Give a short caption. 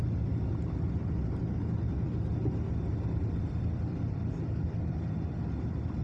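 Mercedes-Benz O500 RSD coach's diesel engine and road noise heard from inside the passenger cabin while driving at speed, a steady low drone.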